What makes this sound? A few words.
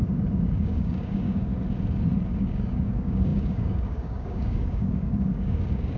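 ambient noise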